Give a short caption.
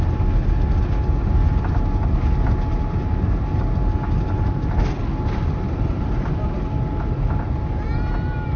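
Cabin noise of a Boeing 787-8 airliner during takeoff and initial climb.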